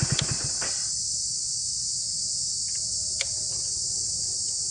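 Hero Splendor BS6 motorcycle's single-cylinder engine idling, then stopping about a second in as the ignition key is turned. Crickets chirp steadily throughout, and the key clicks twice.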